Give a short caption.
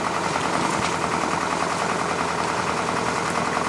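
A sailing yacht's inboard engine running steadily at low speed while the boat motors along, with a rapid, even knocking beat.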